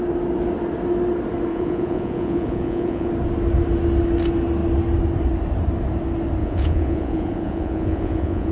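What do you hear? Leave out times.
Boeing 747-400's four jet engines at taxi power: a steady whine over a low rumble as the airliner rolls slowly along the ground.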